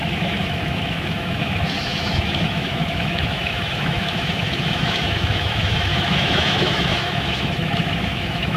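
Boat engine idling steadily, with water sloshing and running along the hull.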